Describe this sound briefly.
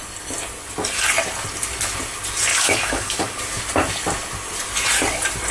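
Chicken and yogurt masala cooking in a kadhai on a high flame, faintly bubbling and spluttering with scattered small pops.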